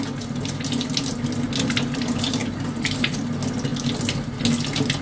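Kitchen tap running into the sink, water splashing unevenly, then shut off suddenly near the end.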